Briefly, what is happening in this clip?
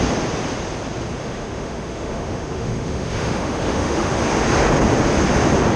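Sea surf breaking on a sandy beach: a steady rushing wash of waves that swells and falls back several times.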